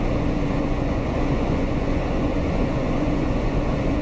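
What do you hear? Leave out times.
New York City subway train running, a steady rumble with a constant hum, heard from inside the car.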